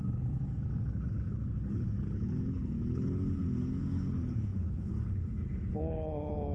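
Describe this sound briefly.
Quad bike engine running steadily at low revs, close to the microphone.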